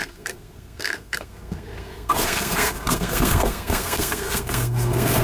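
A few clicks from the RV air conditioner's wall control. About two seconds in, the ducted RV air conditioner starts up with a rush of air through the return, now fitted with an RV AC Silencer baffle. Near the end a steady low hum joins the airflow.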